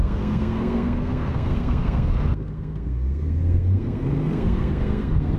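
Stage 2–tuned Audi A3's turbocharged engine under hard acceleration, heard from inside the cabin. The revs climb, drop abruptly at a quick upshift about two and a half seconds in, then climb again.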